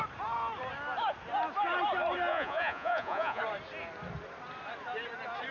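Several voices shouting and calling out over one another from the sideline of a soccer match, indistinct. The shouting is busiest in the first three seconds or so and thins out after that.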